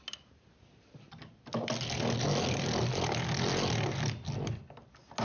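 Handling noise of wood on a wooden workbench: a rattly scraping that lasts about three seconds, then a single sharp knock near the end.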